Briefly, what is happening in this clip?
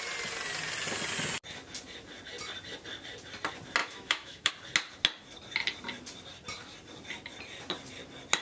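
An angle grinder with a sanding disc grinding down a wooden knife handle, a continuous rasping whine that wavers in pitch.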